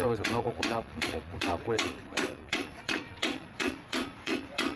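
A hammer striking in a steady, even rhythm of nearly three sharp blows a second, each with a short ring.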